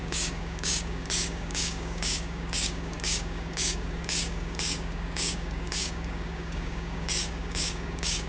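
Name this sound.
spray bottle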